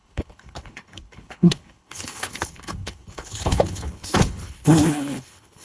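Knocks and swishing as a man swats at wasps with a work glove, with short wavering vocal cries from him, the longest about four and a half seconds in.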